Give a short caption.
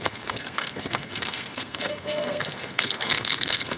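Small metal parts clinking and knocking as screws and aluminium extrusion rails are handled and fitted together, with many short irregular clicks.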